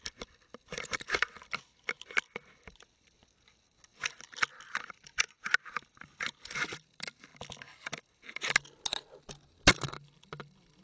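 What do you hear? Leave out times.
Dense, irregular clicking, cracking and scraping, picked up through an underwater camera's housing as a blue swimmer crab clambers over the camera and works at the bait with its claws.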